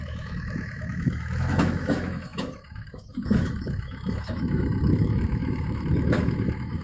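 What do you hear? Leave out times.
Mahindra 475 DI tractor's four-cylinder diesel engine running steadily as the tractor drives with its mounted sugarcane harvester attachment.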